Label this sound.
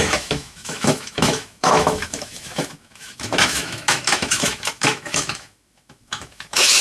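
power drill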